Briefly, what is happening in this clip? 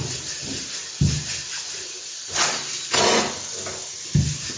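Wooden rolling pin rolling out wheat-flour dough on a countertop: soft rubbing and scattered light knocks of the pin and hands.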